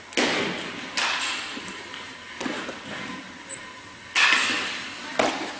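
Baseball catch practice: about five sharp impacts of baseballs smacking into leather gloves, each ringing on briefly in the hall's echo.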